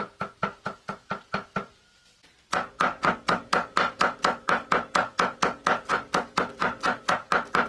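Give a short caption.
Cleaver chopping spring onions on a thick wooden chopping block.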